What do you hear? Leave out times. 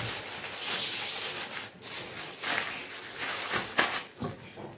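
Hands handling a ball of pizza dough over a steel tray and wrapping it in a thin plastic bag.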